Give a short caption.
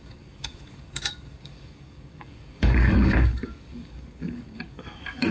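Small glass dropper bottle and plastic dropper parts being handled on a tabletop: scattered light clicks and taps.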